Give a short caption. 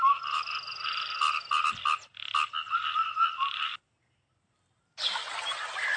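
Nature sound of frogs croaking and birds calling in high chirps and fast pulsed trills.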